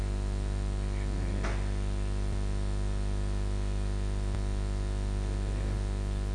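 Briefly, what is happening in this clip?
Steady electrical mains hum with a constant hiss underneath, and a few faint, brief sounds scattered through it.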